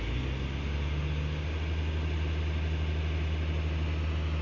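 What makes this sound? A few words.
boat hoist engine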